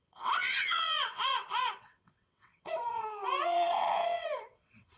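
Toddler crying in two loud bouts: a short cry breaking into three quick sobs about half a second in, then a longer wail falling in pitch about three seconds in.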